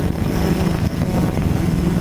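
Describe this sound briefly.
DJI Phantom quadcopter's motors and propellers humming steadily, recorded from the drone itself, with wind rushing over the microphone.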